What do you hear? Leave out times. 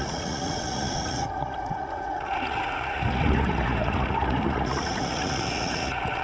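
A scuba diver breathing through a regulator underwater, slow and regular.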